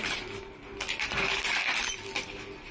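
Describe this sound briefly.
Rustling and crinkling of a packed suit's wrapping and cloth being handled and unfolded, in irregular bursts.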